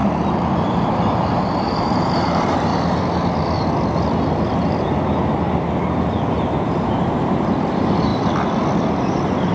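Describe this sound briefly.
A 1:16 electric RC buggy driving over dirt and grass, its motor giving a faint whine that rises and falls a few times as it speeds up and slows. A steady, loud rushing noise runs under it.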